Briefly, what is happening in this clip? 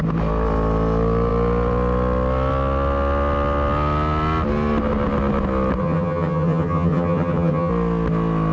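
2018 Yamaha R1's crossplane inline-four engine breathing through an Akrapovic Evolution exhaust while riding.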